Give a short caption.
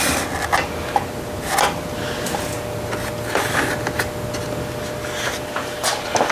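Felt-tip marker dragging and scratching along thin cardboard as it traces around a sheet-metal basket, with scattered small taps and knocks of the metal and cardboard being handled.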